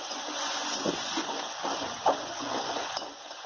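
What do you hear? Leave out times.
Chopped onion, green chillies and potato sizzling in hot oil in a kadhai, with a slotted steel spoon scraping and tapping against the pan as it is stirred. A steady sizzling hiss runs under scattered sharp clicks from the spoon.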